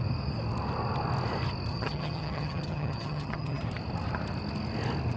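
Crickets chirring steadily with a continuous high trill, over quiet night ambience, with a few faint ticks.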